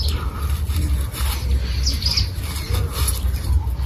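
Birds chirping in short scattered calls over a low steady rumble.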